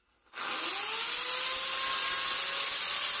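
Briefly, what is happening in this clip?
Corded electric drill boring into ceramic wall tile with a 5.5 mm masonry bit.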